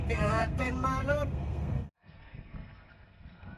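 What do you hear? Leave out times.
Traffic rumble beside a road.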